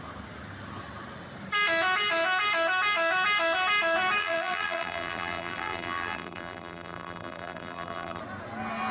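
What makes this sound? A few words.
truck horn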